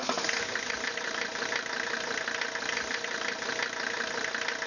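An engine idling with a steady, fast clatter.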